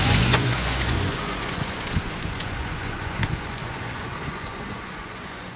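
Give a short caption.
A small hatchback car pulling away.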